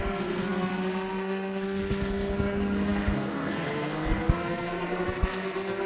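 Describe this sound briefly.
Several Rotax two-stroke kart engines running on the circuit, their notes rising and falling in pitch as the karts accelerate and lift through the corners. A few low knocks come through.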